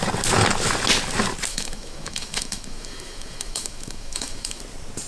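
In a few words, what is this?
plastic bag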